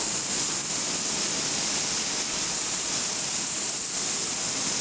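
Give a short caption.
WashTec SoftCare 2 Pro rollover car wash in its brush-wash-with-polish stage: rotating brushes and water spray making a steady, loud hiss.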